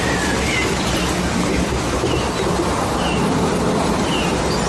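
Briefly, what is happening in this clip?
Birds chirping now and then in the background while a wire whisk stirs a thick batter in a glass bowl, over a faint steady low hum.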